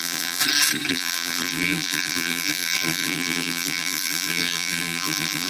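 Electric hand mixer whipping heavy cream: a steady motor hum under the wire beaters' constant rubbing and scraping in the mixing bowl.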